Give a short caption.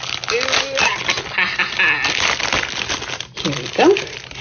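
A plastic mailer bag crinkling and rustling as it is opened by hand and a cellophane-wrapped pack is pulled out of it.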